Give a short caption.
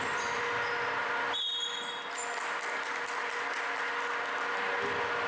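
Steady loud hiss and hum filling a large gym hall.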